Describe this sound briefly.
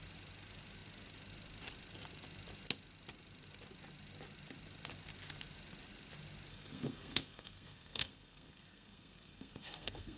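Scattered small clicks and taps of a dimmer circuit board, its parts and a soldering iron being handled against the jaws of a bench vise, over a faint low hum.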